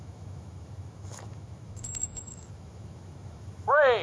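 Small metal coin clinking: a faint click, then about two seconds in a quick run of clicks with a brief high metallic ring. Right at the end a loud voice-like sound starts, falling in pitch.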